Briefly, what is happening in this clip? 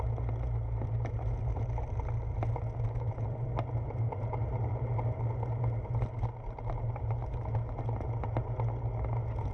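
Steady low rumble of wind buffeting and riding vibration on a handlebar-mounted GoPro Hero 4 on a moving bicycle, with many small clicks and rattles throughout.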